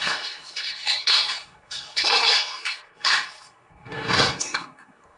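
Stainless steel plates, bowls and pots clattering against each other and the wire racks as they are loaded into a dishwasher: a run of clanks that stops about five seconds in.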